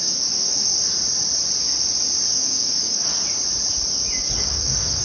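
Steady, high-pitched insect chorus running unbroken, with a couple of faint short chirps over it.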